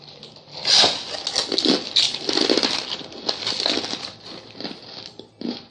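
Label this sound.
plastic wrapper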